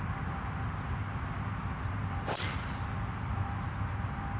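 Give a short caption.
A driver striking a golf ball off the tee.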